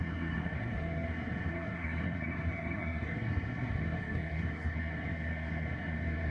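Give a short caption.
Airbus A321 cabin noise during climb after takeoff, heard from a window seat just ahead of the wing engine: a steady turbofan drone carrying several steady whining tones.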